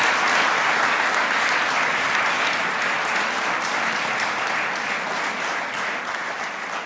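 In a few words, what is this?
audience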